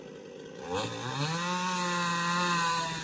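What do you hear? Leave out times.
Chainsaw cutting mango-wood logs to trim them level on a loaded lorry. The engine revs up to full speed and holds, drops back.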